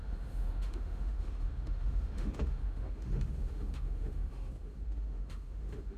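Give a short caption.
Jeep Gladiator pickup crawling at low speed over rock: a steady low engine and drivetrain rumble, with a few scattered clicks and knocks.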